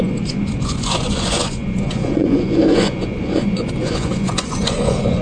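Refrozen freezer frost crunching as it is bitten and chewed: a dense run of crisp crackles. A metal spoon scrapes and scoops the frost in a metal bowl.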